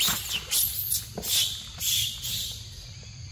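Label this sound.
insects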